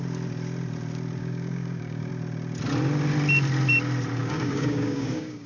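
Snowmobile engine idling steadily, picking up a little and wavering in pitch partway through. Two short high beeps sound about three seconds in.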